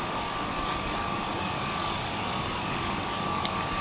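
Steady background noise: an even low rumble and hiss with a faint thin whine held through it, unchanging and with no distinct events.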